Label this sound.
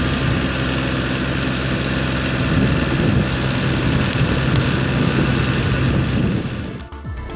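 tractor engine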